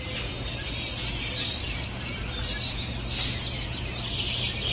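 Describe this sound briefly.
Songbirds singing at dusk.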